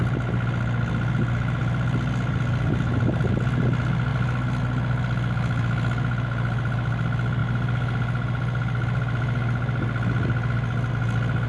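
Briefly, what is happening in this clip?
Mahindra tractor's diesel engine running steadily as it hauls a fully loaded trolley across a harvested paddy field.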